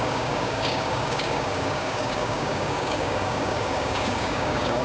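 Steady din of a busy street-food noodle shop: a constant low hum with scattered sharp clinks of bowls and steel utensils, and faint chatter near the end.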